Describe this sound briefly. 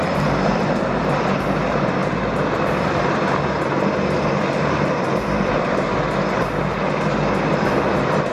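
Mil Mi-26 heavy helicopter hovering low: a loud, steady din of its big rotor and twin turboshaft engines, with a low uneven pulsing from the rotor underneath.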